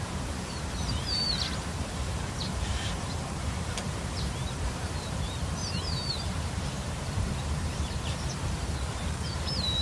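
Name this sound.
bird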